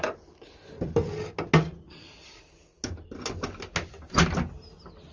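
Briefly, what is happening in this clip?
Wooden hatch of a pigeon loft being opened by hand into the aviary: a series of sharp wooden knocks and rattles, spread out with quieter gaps between them.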